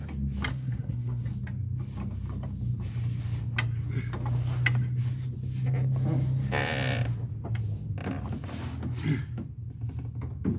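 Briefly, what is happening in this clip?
Scattered clicks and knocks of hand tools and car parts being handled during clutch master cylinder work, over a steady low hum.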